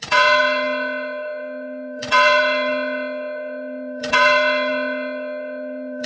Fontaine Simon (Eure et Loir)
Église Notre Dame
17h- Tintement